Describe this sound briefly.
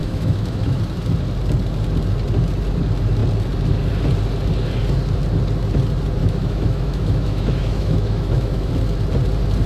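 Steady rumble inside a car's cabin driving through heavy rain on a flooded road: low road and tyre noise mixed with rain on the car and spray, with a faint steady hum.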